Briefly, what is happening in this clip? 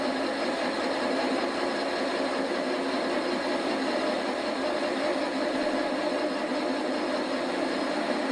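Metal lathe running steadily while a boring bar takes a light finishing cut inside a cast iron engine cylinder bore.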